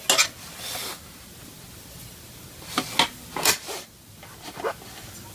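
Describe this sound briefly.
Handling an aluminum form holder: sharp clicks and clacks from its spring clip and hinged cover, about a dozen, spread unevenly, with a few short stretches of rustling.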